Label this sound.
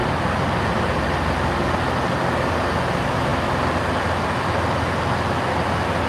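diesel train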